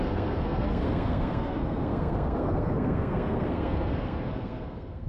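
Surf breaking and washing up on a sandy beach: a steady rush of water, with wind on the microphone. It fades down near the end.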